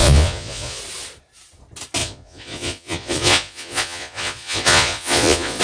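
A cardboard box set down on the desk with a thump just after the start, then cardboard and packing paper rustling and crinkling in several short bursts as the box is opened and the packing is pulled out.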